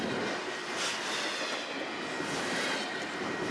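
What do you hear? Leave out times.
Double-stack container freight train passing close at speed.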